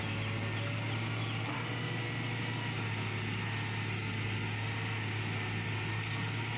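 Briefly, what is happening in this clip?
Dump truck's diesel engine running steadily while its hydraulic hoist tips the loaded bed.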